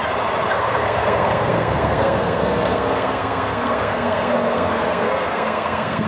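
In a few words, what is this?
freight train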